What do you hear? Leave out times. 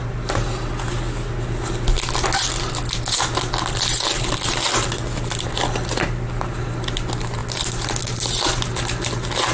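Foil wrappers of Panini Certified football card packs crinkling and tearing as they are handled and ripped open by hand, in irregular crackling bursts. A low steady hum runs underneath.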